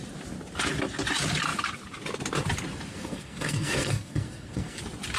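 Scattered rustling and light knocks of close handling, in three short bouts.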